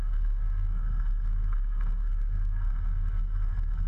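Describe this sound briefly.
Ikarus C42's 100 hp Rotax 912 ULS four-cylinder engine and propeller running at low power on the runway.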